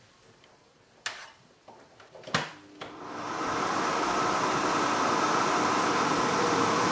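Two sharp clicks, then a home food dehydrator's fan starting up about three seconds in and running steadily. It is switched on to dry marinated beef jerky.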